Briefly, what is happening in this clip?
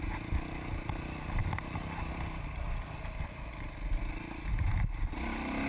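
Dirt bike engine under way on a rough trail, picked up close by a camera mounted on the bike.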